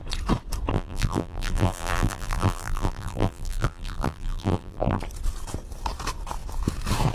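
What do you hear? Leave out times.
Biting and chewing chunks of matcha-powdered ice, close to the microphone: a dense, irregular run of crunches and crackles.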